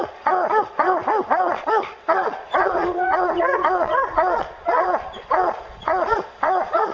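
A pack of hounds barking at the tree, short barks coming fast and overlapping, with one long drawn-out bawl about two and a half seconds in: the tree bark of hounds that have a black bear treed.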